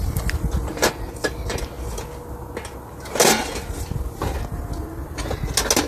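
Scattered knocks and clicks of handling or household clatter, with one much louder knock about halfway through, over a low rumble.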